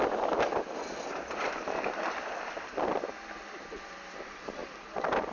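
Jeep Wrangler engine pulling the vehicle up out of a shallow river and onto the bank. Loud bursts of wind rumble on the microphone come near the start, about three seconds in, and near the end.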